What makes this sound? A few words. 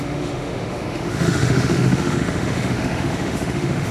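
motorcycle engine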